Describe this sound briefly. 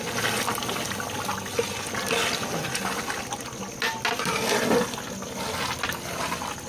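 A thick curry bubbling in a pot as prawns are added, with a few sharp knocks of a utensil against the pot.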